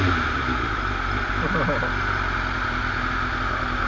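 Motorcycle engine dropping back from a quick throttle blip in the first moment, then idling steadily.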